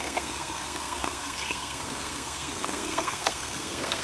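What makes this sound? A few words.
outdoor ambience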